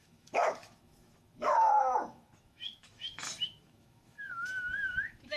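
A dog barking: two sharp barks about a second apart, then a longer drawn-out bark. After it come short high chirps, a warbling whistle and another run of quick chirps.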